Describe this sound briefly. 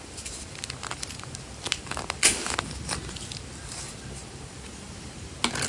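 Makeup packaging handled by hand: a glittery eyeshadow palette compact and a lipstick tube. Small clicks and rustles.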